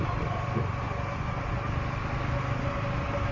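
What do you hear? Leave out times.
Motorbike running steadily at low riding speed: a steady low rumble with a constant thin tone above it.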